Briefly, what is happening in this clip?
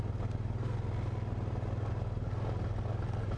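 ATV engine running steadily as it rides along a dirt trail, a loud, even low drone that barely changes in pitch.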